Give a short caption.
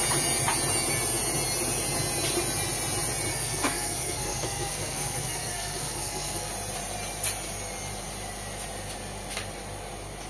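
Front-loading washing machine running: a steady motor hum with a high whine and a few light clicks.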